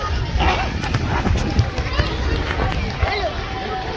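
Many children's voices chattering and calling out at once, none clearly intelligible, with a low bump about two seconds in.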